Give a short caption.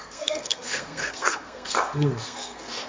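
Grilled crab shell being pulled and broken apart by hand: a run of small cracks and snaps.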